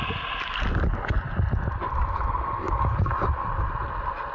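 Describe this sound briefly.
A dog whimpering with a few short yips while wading in a swimming pool, over water sloshing and a steady hum picked up by a camera at and under the water's surface.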